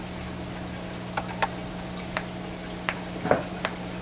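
A few scattered light ticks: a ping-pong ball hanging on a thread knocking against the prongs of a metal tuning fork. A steady low hum sits under them.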